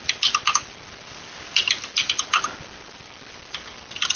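Computer keyboard typing, faint: three quick bursts of key taps with short pauses between them.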